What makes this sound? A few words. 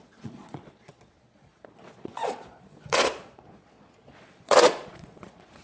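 packing tape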